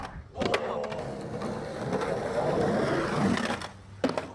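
Skateboard on rough concrete: a sharp clack of the board about a second in, a steady rolling and scraping rumble, then a few sharp clacks of the board near the end as the skater tries a 5-0 grind on a concrete ledge.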